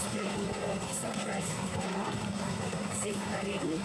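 Electric stand mixer running on slow speed with a steady motor hum, its twin beaters churning a thin, milky egg-yolk and sugar batter in a glass bowl.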